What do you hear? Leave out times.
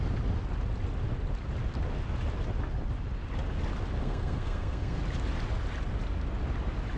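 Wind buffeting the microphone over choppy sea on a small open boat, with waves lapping as the rope of a string of lobster pots is hauled in by hand.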